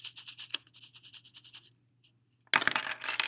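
Yellow coloured pencil shading quickly back and forth on paper, a rapid run of scratchy strokes that stops about one and a half seconds in. About two and a half seconds in comes a brief, louder rustling scrape, the loudest sound here.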